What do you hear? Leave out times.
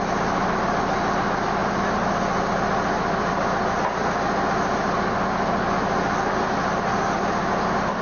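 Zetor 7245 tractor's four-cylinder diesel engine idling steadily.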